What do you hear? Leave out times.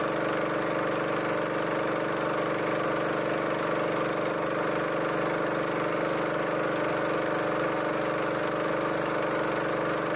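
Boat engine running steadily with an even, unbroken drone while the boat is under way.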